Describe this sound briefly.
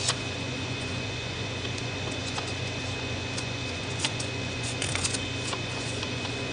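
A sheet of origami paper handled and creased between the fingers, rustling softly, with scattered small crinkles and snaps of the paper.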